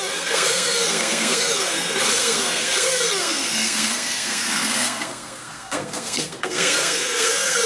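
Handheld electric drill boring holes through a perforated metal sheet, revved in short repeated pulses, its pitch falling on each one. About five seconds in it drops away briefly, with a few sharp clicks, then starts again.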